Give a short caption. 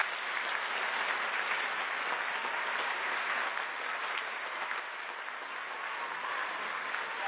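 Audience applauding.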